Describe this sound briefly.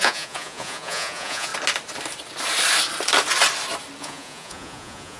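Cardboard box being opened by hand.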